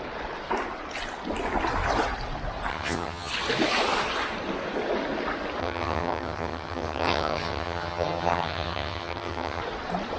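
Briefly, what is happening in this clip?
Small waves washing over a rocky shoreline shelf and streaming through shallow tide pools, swelling and easing in irregular surges.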